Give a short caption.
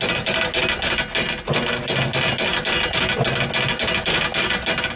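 Electric drum drain auger running, its steel cable clattering in the spinning drum and chuck as it is fed into a clogged drain line.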